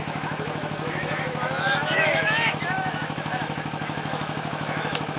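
An engine running steadily at idle, a low hum with a fast, even pulse, while a crowd's voices rise briefly about one to two seconds in.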